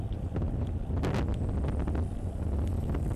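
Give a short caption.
Heavy wind buffeting on the microphone of a camera on a moving bicycle, over the low road rumble of a multi-axle lorry passing close alongside.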